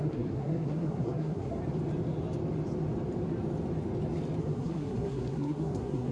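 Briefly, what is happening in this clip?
Steady low cabin drone of a Boeing 787-9 airliner at cruising altitude: engine and airflow noise heard inside the cabin from a window seat beside the wing.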